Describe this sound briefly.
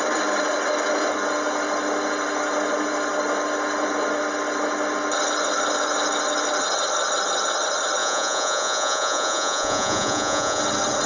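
Metal lathe running at 334 RPM with a boring bar feeding through a small moped cylinder at a fine 0.06 mm feed: a steady machine whirr with cutting noise.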